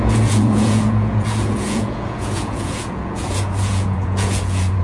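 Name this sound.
broom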